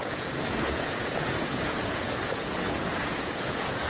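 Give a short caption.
Lake spillway outflow gushing from a corrugated metal culvert pipe and splashing into a creek: a loud, steady rush of water, with the lake at a very high level.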